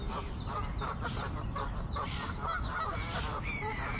Soundscapes > Nature
An ambience recording at Middleton Lakes, Staffordshire. Day time. Recorded with a Zoom F3 and 2 Em272Z1 Omni directional mics.
birds, field, nature, recording